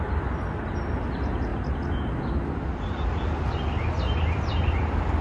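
Steady outdoor background noise with a low rumble, and a bird chirping several short, quickly falling notes between about two and five seconds in.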